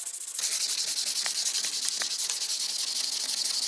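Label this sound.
oil quench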